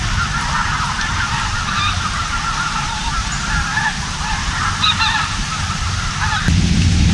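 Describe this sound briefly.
A flock of geese calling, many honks overlapping in a continuous chatter.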